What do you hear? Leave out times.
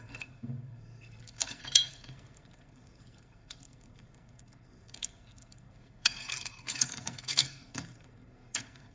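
Intermittent metallic clinks and chain rattles as a Honda CBX six-cylinder crankshaft, with its primary and cam chains, is handled and seated in the aluminium engine case. The sound comes in several short clattering bursts with pauses between.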